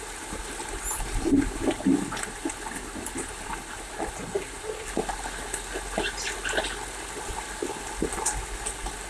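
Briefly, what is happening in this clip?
Eurasian red squirrel feeding at a wooden seed tray, rummaging through the seeds and cracking sunflower husks: scattered small clicks and crackles.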